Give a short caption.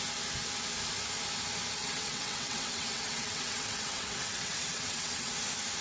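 Bosch low-pressure paint spray system running, its spray gun giving a steady hiss of air and paint spray. The gun blows air all the time, fed by the turbine base unit, with a faint steady whine under the hiss.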